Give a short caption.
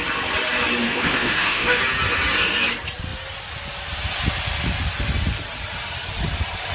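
Corded Hyper Tough angle grinder with a cutoff wheel cutting through the old riveted grass-chute bracket on a rusty steel mower deck: a harsh, high grinding hiss over the motor's whine. It breaks off and picks up again several times.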